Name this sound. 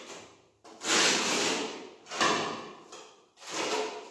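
trowel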